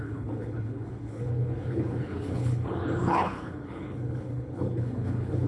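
Dalmatian puppies making small whimpering, grumbling dog sounds as they crowd around a food dish, with one short, louder cry about halfway through. A steady low hum runs underneath.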